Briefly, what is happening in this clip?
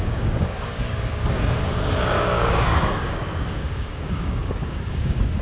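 A motor vehicle passes.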